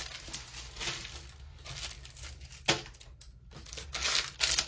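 Clear plastic packaging crinkling and rustling as it is handled, with one sharp tap about two and a half seconds in.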